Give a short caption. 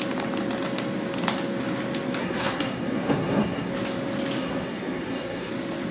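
Scattered light clicks and taps of dishes and utensils on a dining table.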